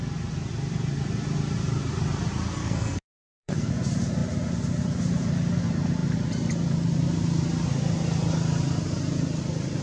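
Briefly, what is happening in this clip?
A steady low mechanical rumble like an engine running.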